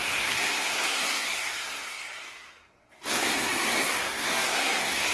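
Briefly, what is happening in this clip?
Electric drill machine running steadily under load while drilling holes about a foot apart along the wall-floor joint for anti-termite chemical injection.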